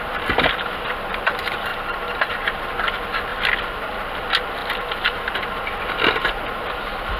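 Car engine idling while stationary, heard from inside the cabin, with a few sharp, irregular ticks and taps over it.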